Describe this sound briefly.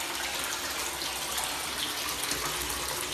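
Water running steadily from a bathtub tap, an even rushing with a faint steady hum under it.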